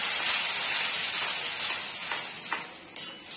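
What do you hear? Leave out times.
Tomato puree hitting hot oil in a kadai, sizzling loudly and steadily as it is stirred with a metal spatula.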